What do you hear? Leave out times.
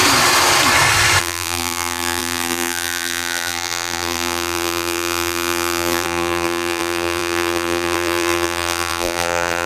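Small electric motors of Huina RC excavators whining as the booms, arms and buckets move, several tones overlapping.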